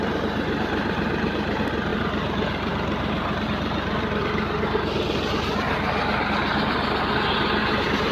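Massey Ferguson tractor engine running steadily as it drives a tube-well pump, with a heavy stream of water rushing from the discharge pipe into a concrete tank and channel. The rush of water grows stronger about halfway through.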